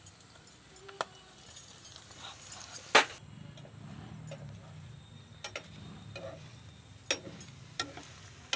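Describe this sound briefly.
Paneer cubes sizzling as they shallow-fry in oil in a nonstick pan, just starting to turn light brown.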